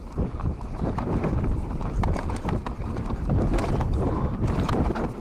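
Mountain bike descending a rough, stony dirt singletrack: tyres rumbling over the ground and the bike rattling and knocking continuously over rocks and roots.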